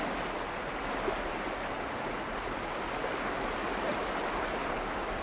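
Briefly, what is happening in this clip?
Steady rushing water, an even, unbroken hiss with no distinct drops, splashes or pauses.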